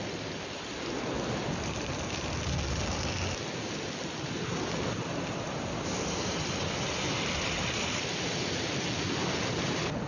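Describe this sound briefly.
Steady rush of a mountain stream running over rocks.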